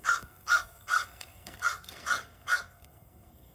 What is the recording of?
Soundscapes > Nature
Crow crowing in a nearby tree in South Carolina. Recorded with an iPhone 16 Pro.
crow, field-recorded, crowing